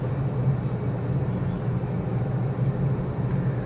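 Steady low hum with a faint even hiss: room background noise, with no distinct handling sounds standing out.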